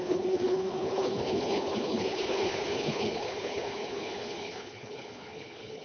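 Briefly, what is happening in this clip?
Electric train pulling away, its traction motors whining in a tone that slowly rises in pitch as it gathers speed. The sound fades steadily as the train draws off, with a few clicks of the wheels along the way.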